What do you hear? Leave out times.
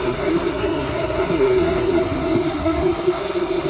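CR-30 belt 3D printer running: a steady hum from its fans, with stepper motors whining as the print head moves.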